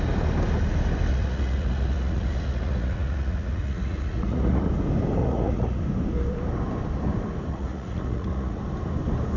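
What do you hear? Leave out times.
Steady road traffic noise heard while riding a bicycle, under a heavy low rumble of wind on the microphone.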